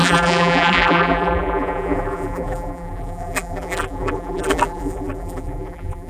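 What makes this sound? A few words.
rifle shot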